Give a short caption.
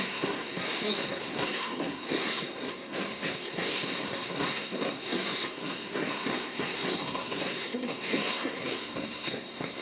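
SBB double-deck electric passenger train rolling past, its wheels squealing in several steady high tones and clattering over rail joints and points.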